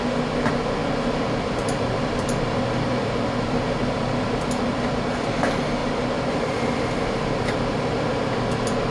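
Steady fan hum and room noise from computer and test equipment, with a few faint computer-mouse clicks, the clearest about five and a half seconds in.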